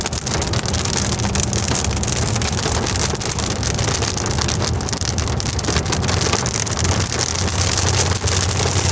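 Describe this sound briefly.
Rain hitting a car's windshield and roof while driving on a wet highway, heard inside the cabin over the steady rumble of the car and its tyres on the wet road.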